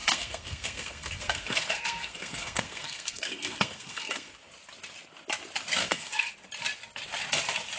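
Steel plate armour clanking and clashing as armoured fighters grapple and strike at close quarters: many irregular sharp metal knocks and clinks, with a brief lull about halfway through.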